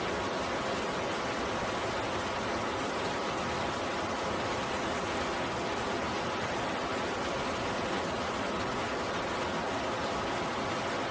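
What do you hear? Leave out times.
Rocket engine firing on a test stand: a loud, steady rushing noise of the exhaust plume, holding an even level without a break.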